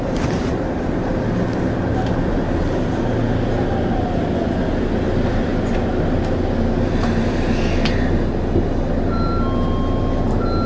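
JR 211 series 5000 electric multiple unit running along the line, heard aboard: a steady rumble of wheels on rail with the traction motors under field-added excitation control. A few short ringing tones repeat near the end.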